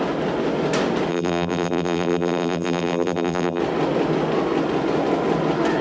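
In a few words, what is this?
school bell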